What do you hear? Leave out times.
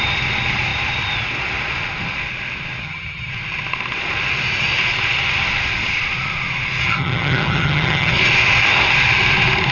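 Wind rushing over a helmet-mounted GoPro during a parachute canopy descent.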